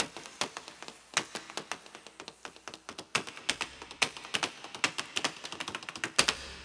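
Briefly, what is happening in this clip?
Scattered hand-clapping from an audience.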